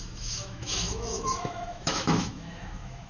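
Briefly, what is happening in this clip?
Hand patting rice-flour dough into a newspaper-lined steel steamer pot: soft rubbing and paper rustling.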